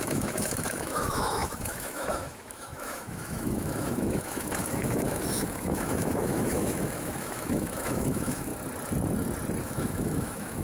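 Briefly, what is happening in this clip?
Mountain bike riding over a dirt singletrack trail: tyre noise on the dirt and the chain and frame rattling over bumps.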